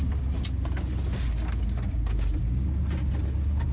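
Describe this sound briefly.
A vehicle's engine running steadily at low speed, heard from inside the cab as a constant low drone, with occasional knocks and clatters as it drives over a rough dirt trail.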